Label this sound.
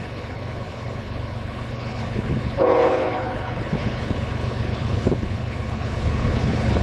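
freight train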